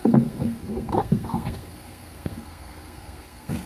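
Handling noise from a clipboard being picked up and brought into place: a cluster of short knocks and rustles, then a single sharp click about two and a half seconds in.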